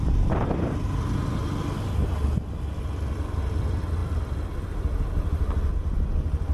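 Suzuki motorcycle engine running steadily under the rider on a town road. The engine note eases off about two and a half seconds in.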